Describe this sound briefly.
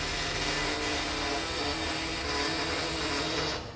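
Loaded shop crane rolling across a concrete floor.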